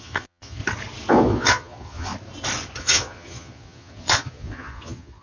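A hand mixing flour and spinach paste in a glass bowl: soft rustling and scraping of flour, with a few sharp clicks, the loudest about four seconds in.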